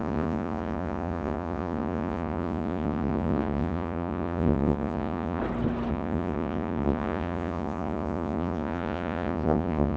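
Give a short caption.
Fishing boat's engine running steadily at idle, with wind on the microphone and a few scattered knocks.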